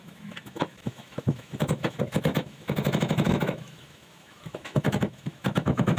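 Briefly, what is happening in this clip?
Claw hammer driving nails into wooden formwork, in several bursts of quick, rapid blows with short pauses between.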